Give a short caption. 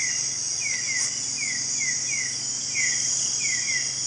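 Night insect chorus: a steady high buzzing.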